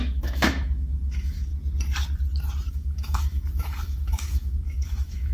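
Sliced pork being mixed into its marinade of black pepper and peanut oil: irregular wet squishing and light clicks, with two stronger strokes right at the start, over a steady low rumble.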